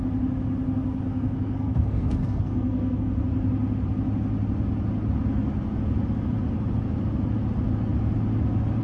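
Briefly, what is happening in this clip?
Duramax 6.6L V8 turbodiesel of a 2006 Chevrolet Silverado 2500HD running steadily while the truck drives, a steady low drone of engine and road noise.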